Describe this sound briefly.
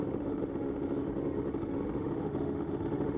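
1971 Mercury 20 hp Thunderbolt two-stroke outboard motor running steadily on a test stand, fed by a hose on the lower unit.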